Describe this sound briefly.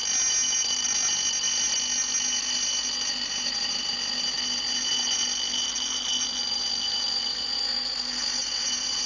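Bench grinder grinding an old, battered axe head against its stone wheel: a high, whistling grind of steel on the wheel.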